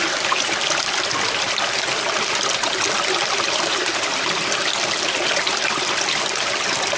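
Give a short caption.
Steady rush of running water, with a few faint ticks scattered through it.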